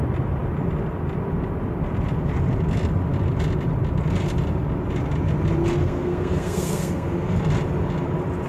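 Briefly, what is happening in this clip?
Kia car's engine and road noise heard from inside the cabin while driving: a steady low rumble. A few short knocks or clicks come through, the loudest late on.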